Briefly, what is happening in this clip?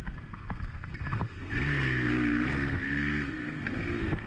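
Honda CRF250F four-stroke single-cylinder dirt-bike engine heard from on the bike while racing a motocross track: the revs climb and fall again and again as the rider works the throttle through the gears, with a few brief drops where the throttle is shut.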